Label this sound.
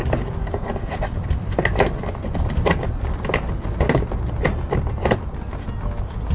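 seat strap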